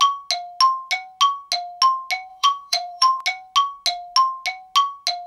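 A quick, even series of metallic dings, about three strikes a second, each ringing briefly on two tones. The series stops near the end.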